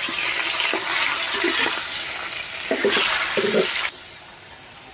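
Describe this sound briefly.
Hilsa fish heads frying in hot oil in a wok, sizzling steadily, with a spatula stirring and knocking against the pan.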